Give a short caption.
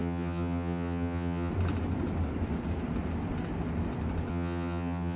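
Steady low rumble of a bus's engine and tyres heard inside the moving coach, with a few faint clicks and rattles.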